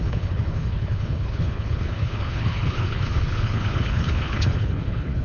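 Street traffic with motorbike engines running, under a constant heavy low rumble.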